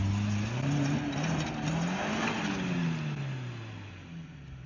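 Maruti Gypsy's engine revving hard under load while the 4x4 struggles over an off-road obstacle. The pitch climbs to a peak about two seconds in, with a rush of noise at the top, then falls away, and rises briefly again at the end.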